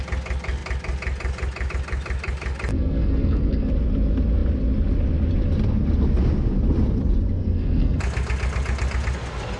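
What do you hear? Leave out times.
Off-road 4x4's engine running at low revs with an even throb.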